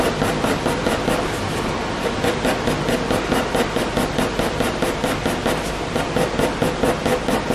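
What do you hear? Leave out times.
Graphite pencil shading on hot-press watercolour paper.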